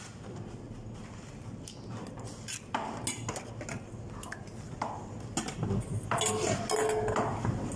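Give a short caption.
Dishes and utensils clinking and knocking as they are handled in a kitchen, in scattered sharp clicks.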